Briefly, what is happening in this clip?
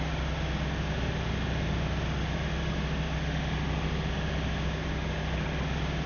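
Light aircraft's piston engine and propeller droning steadily at constant power, heard from the cockpit.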